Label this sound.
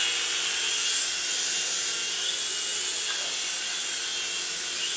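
RC helicopter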